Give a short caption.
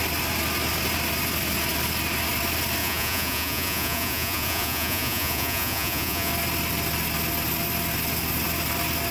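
Homemade band sawmill running steadily as its blade rips lengthwise through a trembesi (rain tree) beam.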